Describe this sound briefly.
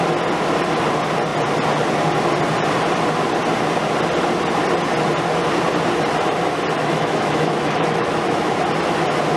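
Diesel engines of heavy demolition excavators, a Liebherr R 950 Demolition long-front among them, running at a steady, even pitch with no distinct impacts.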